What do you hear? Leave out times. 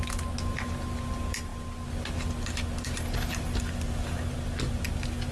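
Scattered small clicks and taps of a screwdriver working on a hard drive's mounting bracket as its two screws are taken out, with the drive and bracket handled, over a steady low hum.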